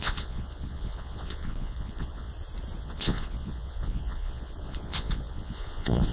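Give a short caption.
Hands working a deco mesh wreath: faint handling and rustling of the mesh over a steady background hiss.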